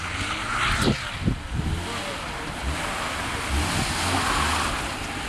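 Mazda MX-5 roadster's engine revving under hard throttle as the car slides sideways around a marker tyre on concrete, with tyre noise from the slide swelling about a second in and again near the end.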